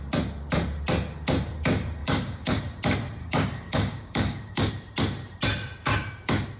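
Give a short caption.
Claw hammer nailing timber formwork beams.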